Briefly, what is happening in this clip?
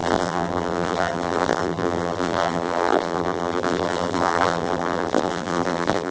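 Skis sliding and scraping over hard, tracked-up piste snow: a steady rough hiss broken by several sharp clicks at uneven intervals.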